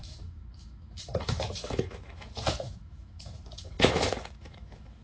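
Kittens' paws scampering and thumping on a wooden floor and foam mats as they chase a laser dot, in several short flurries, the loudest a pounce about four seconds in.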